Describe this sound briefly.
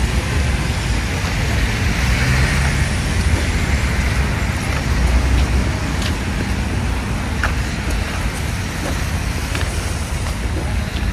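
City street ambience: steady road-traffic rumble, with a few sharp clicks scattered through it, such as footsteps on the pavement.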